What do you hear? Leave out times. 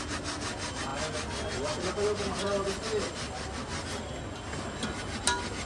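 Metal spatula scraping and stirring sliced onions against the inside of an aluminium pot.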